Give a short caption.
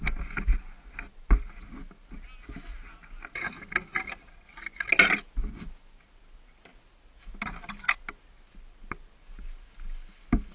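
Dry leaves crunching and rustling in irregular bursts, with scrapes and a few sharp knocks, as a fallen dirt bike is handled and dragged upright on a leaf-covered rocky slope.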